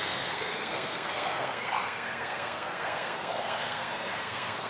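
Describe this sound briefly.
Several electric 1:10 off-road RC buggies racing, their motors whining up and down in overlapping glides as they accelerate and brake, over a steady rush of tyre noise.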